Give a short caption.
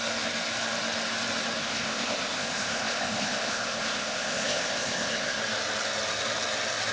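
An electric winch on a mud-stuck SUV switching on abruptly and hauling steadily under heavy load, with the vehicle's engine running.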